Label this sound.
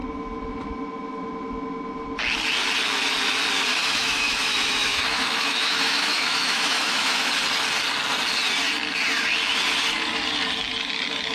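angle grinder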